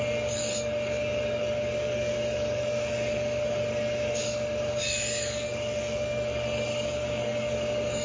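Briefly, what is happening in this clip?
Tool post grinder running with a steady whine while its wheel grinds the teeth of a horizontal milling cutter.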